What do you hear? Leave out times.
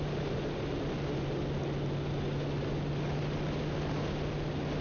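Kawasaki Ninja 1000's inline-four engine holding a steady cruising note at road speed, with wind rushing over the microphone.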